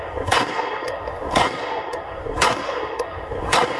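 Ruger LCP Max .380 ACP pocket pistol firing four shots, evenly paced about one a second, with faint clinks between the shots.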